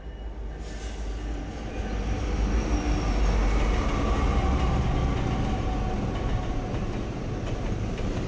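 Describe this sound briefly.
Multi-unit consist of diesel-electric freight locomotives passing close by, their engines rumbling and their wheels running on the rails.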